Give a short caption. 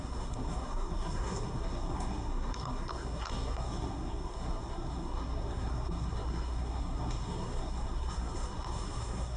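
Metal shopping cart rolling over a smooth store floor: a steady low rumble and rattle from the wheels and frame.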